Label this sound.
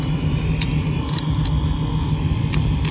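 wire rope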